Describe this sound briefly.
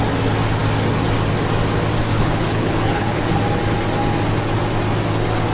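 Steady low hum and hiss of air-handling equipment (fans and a spot cooler) filling a large hall.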